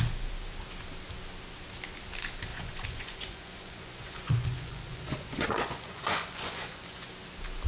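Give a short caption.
Foil trading-card pack wrappers being torn open and crinkled in several short bursts of rustling, with the cards being handled.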